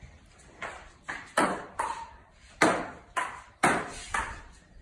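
Table tennis rally: the plastic ball clicks off the paddles and the table in an uneven rhythm, about two hits a second.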